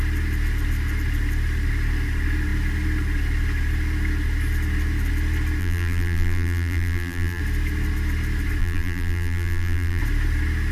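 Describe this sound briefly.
Mariner outboard motor running steadily under way, a constant drone with an unchanging pitch.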